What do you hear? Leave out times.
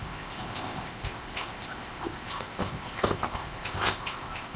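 A dog eating fish, chewing and smacking its mouth: faint, irregular wet clicks.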